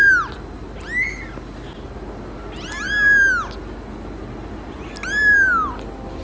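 Kitten mewing four times: high, thin calls that rise and then fall in pitch, the second one short, spread over about six seconds.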